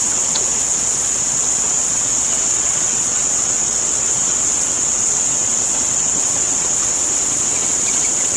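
Steady outdoor chorus of crickets and other insects, a continuous high-pitched trill. A second, higher insect note joins about two and a half seconds in and drops out about six and a half seconds in.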